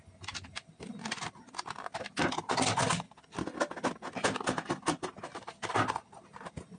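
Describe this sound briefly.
Plastic bulb holder and plastic switch board being handled on a bench: irregular clicks, taps and scrapes of plastic parts being set in place, along with a screwdriver, in several short bursts.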